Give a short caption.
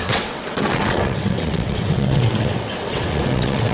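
Skateboard wheels rolling into a wooden ledge, a brief scrape along its metal edge.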